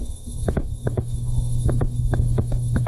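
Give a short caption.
A stylus tapping and clicking on a tablet screen while writing, in light, irregular clicks over a steady low electrical hum.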